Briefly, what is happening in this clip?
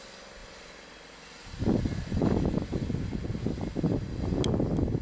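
Wind buffeting the camera microphone in uneven gusts: low rumbling blasts that come and go.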